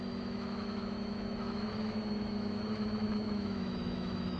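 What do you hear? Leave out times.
X550AIOP quadcopter's electric motors and propellers whirring steadily in flight, several close tones from the separate rotors, the pitch wavering slightly up and down as the throttle changes.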